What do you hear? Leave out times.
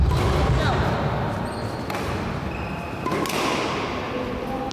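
Badminton rally in a large echoing sports hall.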